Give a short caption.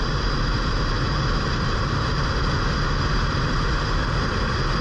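Ford Fiesta Mk8's 1.5 TDCi four-cylinder diesel running at a steady cruise with tyre and road noise, a low drone under an even rush, and a steady high whine above it.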